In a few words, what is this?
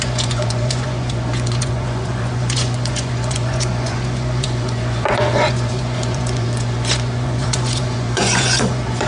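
kitchen utensils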